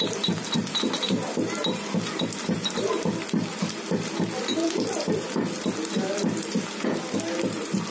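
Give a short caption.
Onions frying in oil in a kadhai with a steady sizzle.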